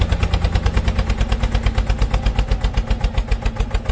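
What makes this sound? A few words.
tractor engine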